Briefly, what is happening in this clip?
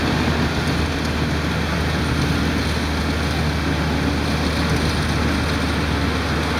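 Diesel engines of a Volvo EC210 excavator and a Komatsu crawler dozer running steadily while working.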